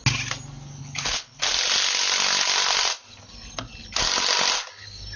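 Power tool run in loud bursts, driving the camshaft timing-sprocket bolts tight on a motorcycle engine: a short start about half a second in, a longer run of about a second and a half, and a shorter burst near the end.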